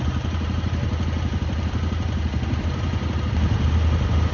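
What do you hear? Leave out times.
Suzuki King Quad 750 ATV engine running steadily under load as the quad wades through deep mud and water.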